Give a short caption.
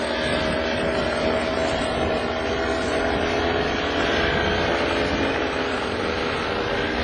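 Paramotor engine running steadily close to the microphone, its pitch drifting slightly, with wind noise underneath.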